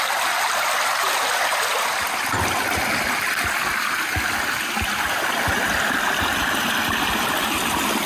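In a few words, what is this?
brook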